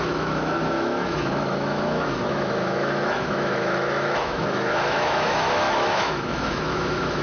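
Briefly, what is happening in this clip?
KTM 890 Duke's parallel-twin engine, breathing through an Austin Racing silencer, running on a motorcycle dyno during part-throttle checks.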